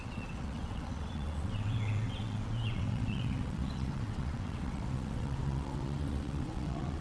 Glendale Cemetery South
Recorded on Mother's Day, Sunday, May 14, 2017. It was windy, and the sound was edited lightly to remove exceptionally loud wind noise. The sound was recorded using a Zoom Q3HD Handy Video Recorder and Flip mini tripod. The tripod was set on the ground. I sat under the overhang of one of the cemetery's many decorative crypts.